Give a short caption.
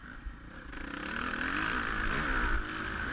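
Motocross bike engine revving as it is ridden over a dirt track.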